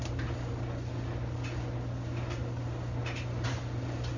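Front-loading washing machine running a wash: a steady motor hum, with wet laundry tumbling and slapping in the drum in short knocks several times.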